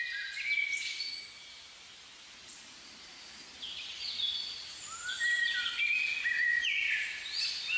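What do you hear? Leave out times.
Wild birds singing.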